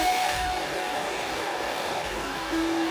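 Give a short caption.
Handheld hair dryer blowing steadily, a thin whine coming and going over the rush of air as it is moved around the head.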